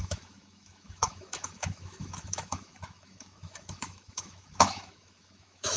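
Computer keyboard typing: quiet, irregular key clicks, with a louder click about four and a half seconds in and a short rustle near the end.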